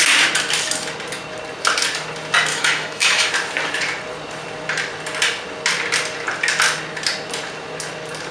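Hard plastic Transformers toy parts clicking and knocking as the figure is handled and transformed: one sharp snap about a quarter second in as a part locks into place, then scattered lighter clicks.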